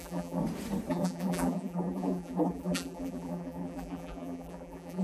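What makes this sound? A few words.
fetal heart monitor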